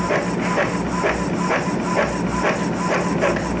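Epson EcoTank L3150 inkjet printer printing a test page, its print-head carriage shuttling back and forth with a short regular stroke about twice a second as the sheet feeds out.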